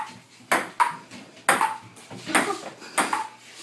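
Table-tennis ball in a quick back-and-forth rally, bouncing on the table and being struck back: about ten sharp pocks in pairs, each with a short ring.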